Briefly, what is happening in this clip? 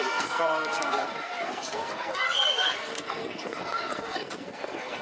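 Many overlapping voices of spectators and young players at a youth football match: shouting, calling and chatter, with no single voice standing out.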